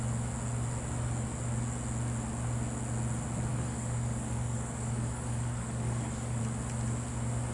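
Steady low hum of a running machine, even and unchanging, with a constant high hiss above it.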